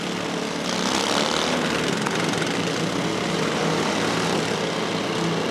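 Several riding lawn mower engines running hard together, a steady loud drone, with a short rush of higher hiss about half a second in.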